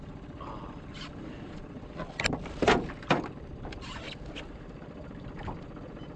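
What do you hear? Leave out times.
Steady low noise of a small aluminum fishing skiff out on the water.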